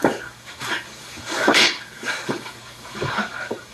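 Knee hockey play on a carpeted floor: short knocks and scuffs of mini hockey sticks and a small ball, with one louder, noisier burst a little under two seconds in.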